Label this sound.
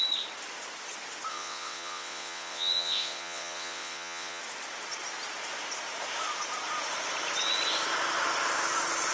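dove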